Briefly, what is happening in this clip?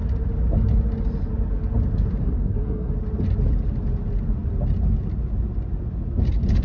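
A car driving along a city ramp.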